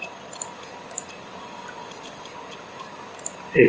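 Computer mouse button clicks: three soft pairs of short clicks, two near the start and one near the end.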